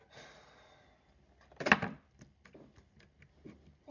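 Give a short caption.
Objects handled on a tabletop.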